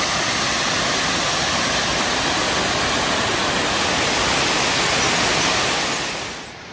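Steady rushing roar of a tall waterfall plunging over a cliff. About six seconds in it drops away to a much quieter, duller hiss.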